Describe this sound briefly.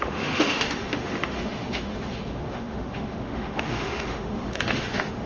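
Paper and sticker sheets being handled: light rustling with scattered small clicks and taps as stickers are placed in a planner.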